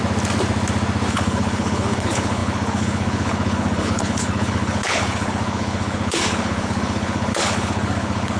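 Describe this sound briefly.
ATV engine idling steadily while an axe chops into a fallen tree.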